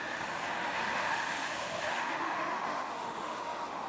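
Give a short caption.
Historic tram, Große Berliner Straßenbahn motor car 2990 with its trailer, rolling along street track: wheels running on the rails, mixed with passing car traffic.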